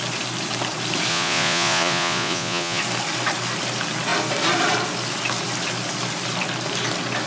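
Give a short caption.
Floured mackerel pike (Pacific saury) sizzling in a deep fryer's hot oil.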